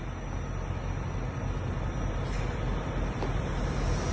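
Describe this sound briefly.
Semi truck's diesel engine running at a low, steady rumble that grows louder as the tractor backs under a trailer to hook up. A few brief sharp sounds rise above it.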